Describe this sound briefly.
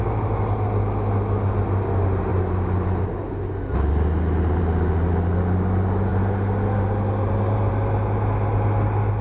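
Heavy earthmoving machinery's diesel engine running under load.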